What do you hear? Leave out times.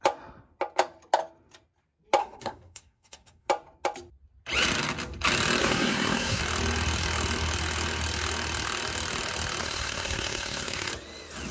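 Scattered light clicks and knocks.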